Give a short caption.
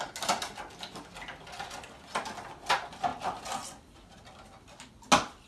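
Scattered clicks, taps and rustling as a wooden kendama's ball and handle are handled and strung.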